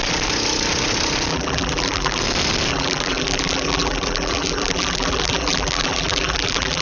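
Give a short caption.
A rental go-kart's engine running hard at racing speed, heard from on board.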